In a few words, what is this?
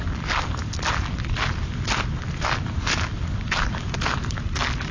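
footsteps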